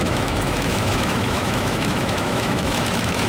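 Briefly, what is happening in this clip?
Steady in-cabin road noise of a car driving on a wet road in the rain, tyres on wet asphalt and rain on the windshield.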